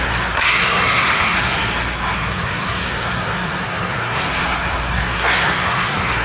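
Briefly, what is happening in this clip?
Ice hockey play on a rink: skate blades scraping the ice and sharp clacks of sticks and puck.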